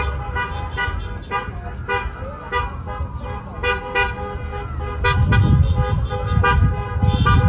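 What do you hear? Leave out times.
Car horns honking over and over, many short and long toots overlapping from a line of passing cars.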